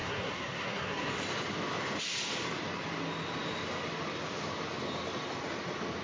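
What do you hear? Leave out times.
Indian Railways WAP7 electric locomotive passing at speed.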